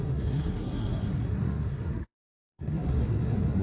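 Steady engine and road rumble of a car driving in traffic, heard from inside the cabin, with a faint high steady tone for about a second near the start. The sound drops out completely for about half a second a little past halfway, then the same rumble resumes.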